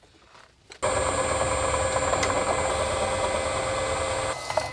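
Metal lathe running with a steady whine as a twist drill in a tailstock drill chuck bores into the spinning workpiece. The sound starts about half a second in and drops off shortly before the end.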